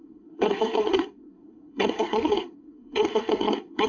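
Telephone bell ringing in four short rings, each a rapid rattle of strikes about half a second long, signalling an incoming call.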